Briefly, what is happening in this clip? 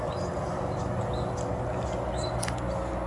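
Common iora singing.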